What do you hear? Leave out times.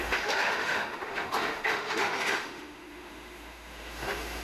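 Hitachi crawler excavator's diesel engine working hard as its bucket pushes over and uproots an oil palm.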